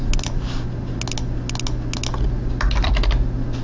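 Typing on a computer keyboard: scattered key clicks in small groups of two to four strokes, as a number is keyed into a spreadsheet cell.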